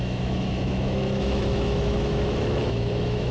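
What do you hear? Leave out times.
BMW HP2 Sport's 1170 cc boxer-twin engine, ridden hard through a series of bends. Its pitch climbs and drops again and again as the rider accelerates out of the corners, changes gear and rolls off.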